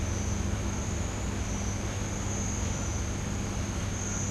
Early morning Interior room tone + exterior natural ambience
This recording is done inside a closed room very early in the morning. You can hear the exterior ambience from inside of crickets and frogs. Useful if you are looking for an ambient sound that will give you the feel of a room and a post-rain environment outside. Recorded on my iPhone 12 Pro using Dolby On app.